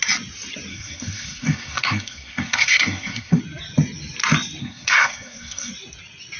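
A metal ladle stirring a stew of meat, carrots and potatoes in a metal wok: irregular clinks and scrapes of the ladle against the pan, with the sauce sloshing between them.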